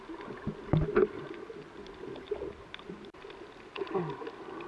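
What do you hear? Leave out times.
Underwater sound of shallow sea water surging and churning, with scattered sharp clicks and knocks.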